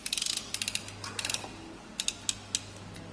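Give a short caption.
Plastic toy dump truck being worked by hand, its mechanism giving short runs of rapid ratcheting clicks, several times.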